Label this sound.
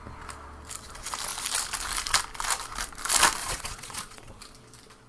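card pack wrapper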